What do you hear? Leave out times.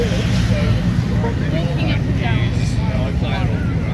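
A motorcycle engine idling steadily, with faint voices over it.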